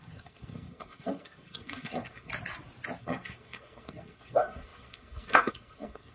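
A group of animals including a pig feeding together at a tray of vegetables: chewing, snuffling and short grunts. Two louder grunts come near the end.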